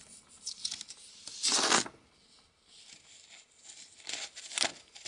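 Glossy paper brochure rustling and crinkling as it is handled and opened, with a louder crinkle about one and a half seconds in and more rustling near the end.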